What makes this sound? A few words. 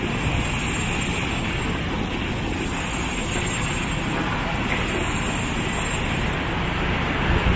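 traffic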